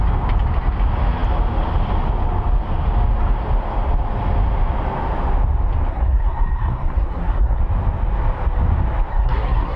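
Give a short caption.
Airport crash trucks, 6x6 Rosenbauer Panthers, driving past: a steady, loud, heavy rumble of big diesel engines and tyres, with no siren.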